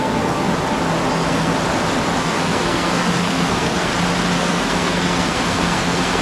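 Waterfall running: a steady, unbroken rush of falling water.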